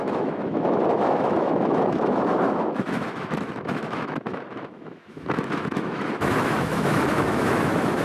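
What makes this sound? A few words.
wind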